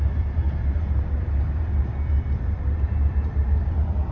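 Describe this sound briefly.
Steady low rumble of a Chevrolet Silverado 1500 pickup's engine idling, heard inside the cab.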